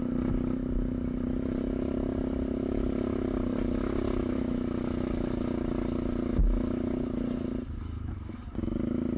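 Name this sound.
motorcycle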